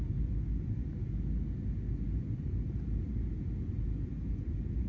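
Steady low rumble of an Airbus A320 airliner in flight: engine and airflow noise, even and unchanging.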